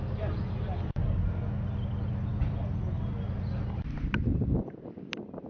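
Background voices over a steady low rumble, cut off suddenly about four and a half seconds in, leaving only a few faint clicks.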